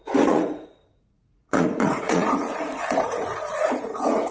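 Wooden ladle stirring sambar in a pressure cooker pot, scraping and sloshing, with a few sharp knocks of the ladle against the pot, two of them close together about two seconds in.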